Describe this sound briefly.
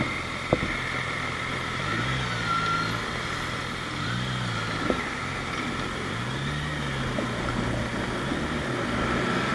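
Infiniti G37's V6 engine and road noise heard faintly inside the car's cabin while driving, the engine note rising and falling a few times as the car speeds up and slows.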